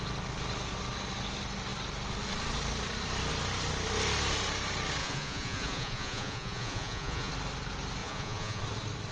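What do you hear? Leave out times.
Quad (ATV) engine running steadily while riding along a dirt track, with a few brief knocks mixed in.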